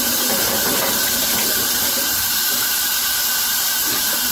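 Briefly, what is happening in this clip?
Kitchen faucet running steadily into a stainless steel sink, the stream broken up by hands rinsing and peeling wild onions under it.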